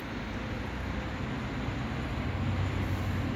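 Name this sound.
traffic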